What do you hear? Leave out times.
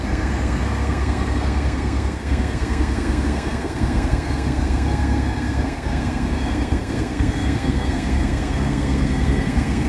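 Diesel multiple unit's underfloor engine running as the train pulls away from the platform and draws nearer, growing steadily louder.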